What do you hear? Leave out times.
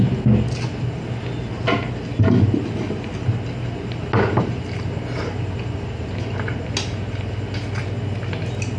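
Close-up eating sounds from chicken feet adobo eaten by hand: irregular wet mouth smacks and clicks from chewing and sucking the feet.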